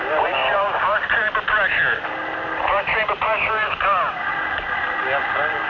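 Unclear, tinny radio voice chatter on the mission control communication loops, several voices talking over each other through a narrow, telephone-like band. A faint steady tone sits under the voices, joined by a higher steady tone from about two-thirds of the way in.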